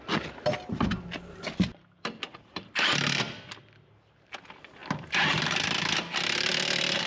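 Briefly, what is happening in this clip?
Cordless impact wrench tightening the wheel nuts on a muck spreader wheel.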